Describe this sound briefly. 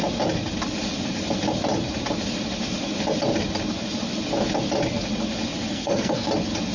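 Two metal ladles clanking and scraping against a steel wok in quick, irregular strokes during stir-frying, over a steady roar from the gas burner.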